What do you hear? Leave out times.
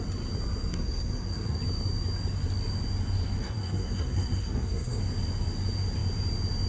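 Steady low outdoor rumble, with a continuous thin high-pitched whine above it.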